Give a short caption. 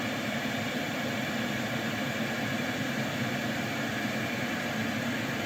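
Pink noise test signal playing steadily through Rockford Fosgate T2652-S component speakers (mids and tweeters), an even hiss with little deep bass. It is the test signal used to level out the system's equalization against a real-time analyzer.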